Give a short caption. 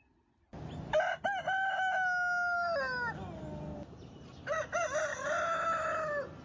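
Several different roosters crowing in turn, about ten crows in all.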